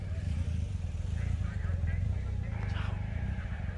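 Low, steady rumble of a Kia SUV driving slowly past close by, with voices in the background.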